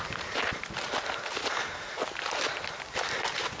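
Footsteps walking through dry grass, a quiet run of short, irregular steps.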